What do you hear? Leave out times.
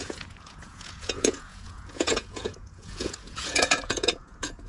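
Repeated light clinks and knocks of a metal Ridge Monkey toastie pan being handled and set onto a small gas canister stove.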